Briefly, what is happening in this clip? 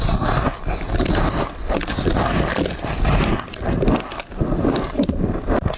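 Close-up crunching of packed freezer frost being bitten and chewed: a continuous run of crisp, crackly crunches with no pauses.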